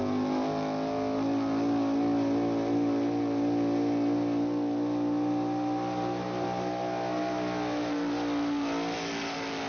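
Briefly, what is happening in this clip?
Modified gas pulling truck's engine revving hard under load as it pulls a sled.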